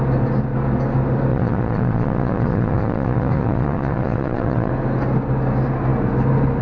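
Valtra tractor's diesel engine running steadily at working speed, heard from inside the cab with a low, even drone and a rough rattle over it as the tractor drives over rough ground.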